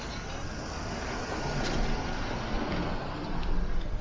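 Street traffic: a motor vehicle passing, its noise swelling about one and a half seconds in and easing off near the end.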